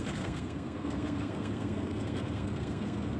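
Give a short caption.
Hino 260 JD dump truck's six-cylinder diesel engine running steadily, heard from inside the cab on a gravel haul road, with cab rattle and tyre rumble and a few sharp knocks from bumps.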